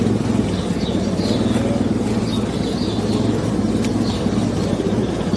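Steady low rumble with faint bird chirps.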